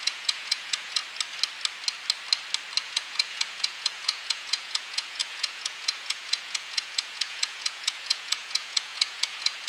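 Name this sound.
kitchen timer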